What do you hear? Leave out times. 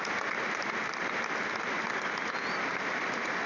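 Large football stadium crowd applauding steadily, thousands of hands clapping at once, with fans right beside the phone clapping close to it.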